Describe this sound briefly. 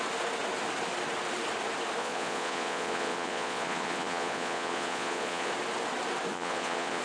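Artificial rock waterfall and cascade pouring steadily into a swimming pool, the water splashing onto the pool surface, with a steady hum running underneath.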